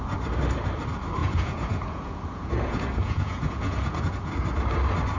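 Pencils scratching faintly on paper in short, irregular strokes as two people draw.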